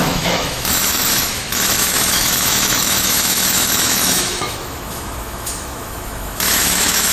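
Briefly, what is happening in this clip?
Car repair shop ambience.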